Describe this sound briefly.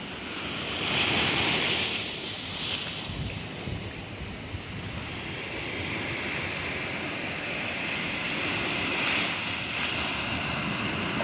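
Sea surf rushing into a narrow stone channel and foaming over rocks.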